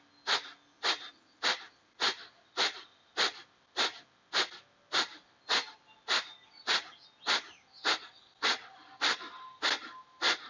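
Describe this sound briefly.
Kapalabhati (skull-shining) breathing.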